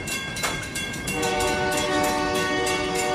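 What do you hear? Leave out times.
Federal Signal mechanical railroad crossing bell ringing with fast, steady strokes, while a locomotive horn sounds the grade-crossing signal of two long blasts, a short one and a final long one. The horn blasts are the loudest sounds.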